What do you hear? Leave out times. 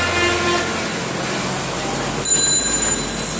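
Steady rumble of road traffic, with vehicle horns tooting several times.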